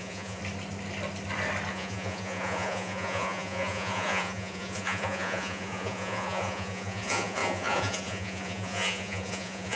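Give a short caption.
Metal utensils and a metal container clinking against a hammered aluminium cooking pot as soaked rice is tipped in and worked with a ladle.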